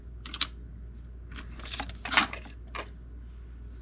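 Small metal sculpting tools handled on a wooden tabletop: a few short clicks and scrapes, the loudest about two and a half seconds in. A low steady hum runs underneath.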